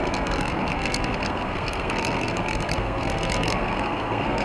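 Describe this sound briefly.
Steady road and engine noise of a car driving at highway speed, heard inside the cabin.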